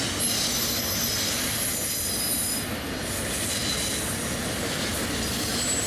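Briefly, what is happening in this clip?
Norfolk Southern double-stack intermodal freight train rolling past, a steady loud rumble of well-car wheels on the rail with scattered short, high-pitched wheel squeals.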